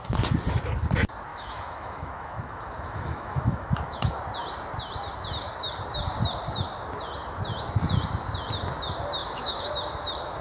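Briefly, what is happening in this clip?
Several songbirds singing in woodland, phrase after phrase of quick, sliding high notes, with a low rumble underneath.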